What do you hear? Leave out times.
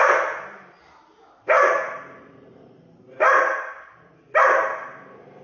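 Dog growling low.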